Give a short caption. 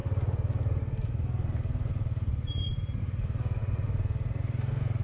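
Motorcycle engine running steadily while under way, a constant low, fast-pulsing note.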